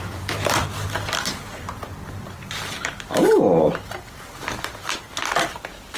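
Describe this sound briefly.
Packaging rustling and crinkling, with small clicks, as a knife is unwrapped and handled.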